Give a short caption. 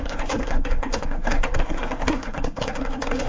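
Fast, continuous typing on a JUKI Celavi FK212-JS keyboard fitted with Topre capacitive rubber-dome switches with light 25 g domes: a dense stream of soft key clicks.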